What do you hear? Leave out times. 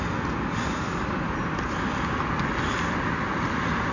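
Slow-moving Union Pacific freight train rolling past, a steady, even rumble with scattered light clicks.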